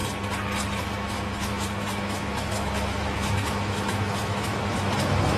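Baby macaque chewing and gnawing on a green stalk: soft wet clicks about four times a second over a steady low hum.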